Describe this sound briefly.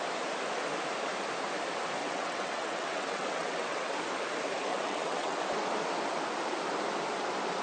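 Shallow river water running over rocks, a steady even rush.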